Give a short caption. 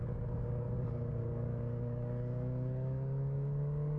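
Sport-touring motorcycle engine running under way, its pitch rising and falling as the throttle is opened and eased through a run of bends, over a low rumble.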